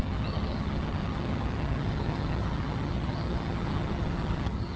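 Steady outdoor background rush with no distinct events.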